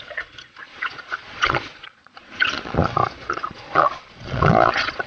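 Freediver breathing hard at the surface after a dive: irregular rough, grunting breaths, heaviest about three seconds in and again four to five seconds in.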